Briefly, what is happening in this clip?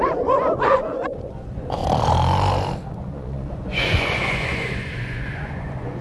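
A man snoring.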